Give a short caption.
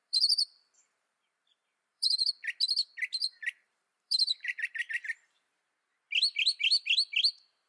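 Northern mockingbird singing.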